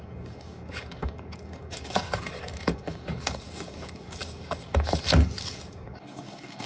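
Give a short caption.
Paper and plastic wrapping rustling and crinkling as a large photobook and a folded, wrapped poster are handled.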